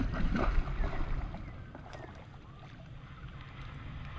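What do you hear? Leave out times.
Wind rumbling on the microphone by the water.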